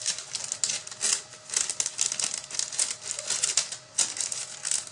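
Small chipboard fence pieces and a clear plastic packet being handled on a tabletop: a busy, irregular run of light clicks, taps and crinkles.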